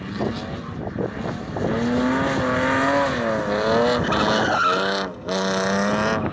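BMW E36 3 Series drift car running at high revs while sliding, the engine note wavering up and down with the throttle over the hiss and squeal of the spinning rear tyres. The engine cuts out briefly about five seconds in, picks up again, then falls away near the end.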